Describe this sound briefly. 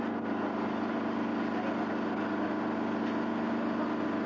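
Minibus engine idling with a steady, even hum.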